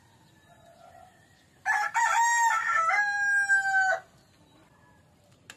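A rooster crowing once: a single loud crow of about two seconds, choppy at the start, then a long held note that sags slightly before cutting off.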